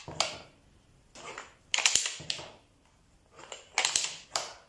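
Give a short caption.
Wooden flip calendar's knob being turned over and over, each turn flipping a wooden date card with a short wooden clack.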